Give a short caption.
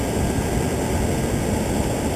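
Steady cabin noise of a Socata TBM 850 on its landing: the drone of its Pratt & Whitney PT6A turboprop and the rush of air, heard from inside the cockpit.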